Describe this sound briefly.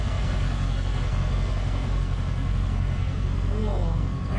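Pickup truck's engine and drivetrain running steadily at low speed, a constant low rumble heard inside the cab. Brief, faint bits of voice come and go over it.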